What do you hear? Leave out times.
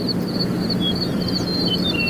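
Outdoor ambience.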